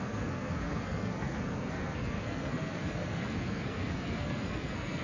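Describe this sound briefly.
Waterfall rushing.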